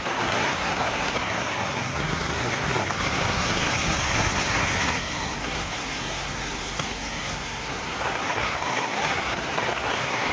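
Heavy rain pouring down on a town street, a dense steady hiss of rainfall. A low steady hum joins it for a few seconds around the middle.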